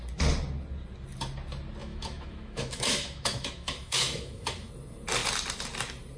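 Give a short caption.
A portable gas stove being lit: sharp clicks from turning its control knob and sparking the igniter, several in a row.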